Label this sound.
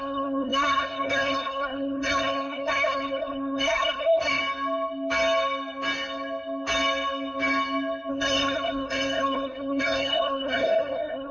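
church bell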